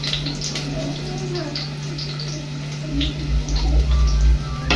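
Kitchen knife cutting a tomato held in the hand over a plate, a scatter of small ticks and taps as pieces drop, with a louder clatter near the end, over a steady low hum.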